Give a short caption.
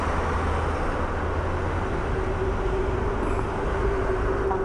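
Steady road traffic and engine noise heard from a moving motorcycle, with a low rumble and wind rush on the microphone.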